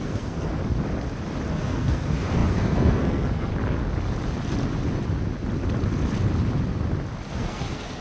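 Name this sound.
ocean surf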